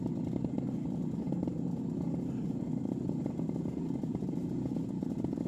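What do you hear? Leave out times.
Backpack two-stroke brush cutter engine running at speed, its pitch wavering as the throttle is worked.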